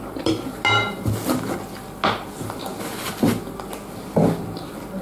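Metal spoon clinking against a large ceramic bowl, about five separate clinks, one about a second in ringing briefly.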